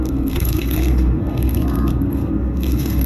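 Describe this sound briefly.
A fork breaking into a crisp masala-crusted fried fish.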